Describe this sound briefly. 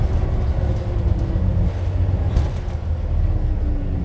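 Scania N94 bus engine heard from inside the saloon while the bus is under way.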